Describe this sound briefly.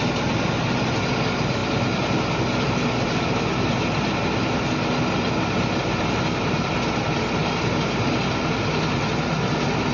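Truck's diesel engine running steadily at highway speed, heard from inside the cab along with road noise.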